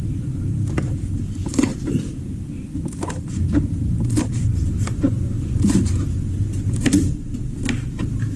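Knife chopping red chili peppers on a cutting board: irregular sharp taps, often in quick pairs, about one or two a second, over a steady low rumble.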